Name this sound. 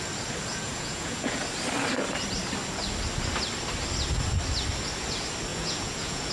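bird trap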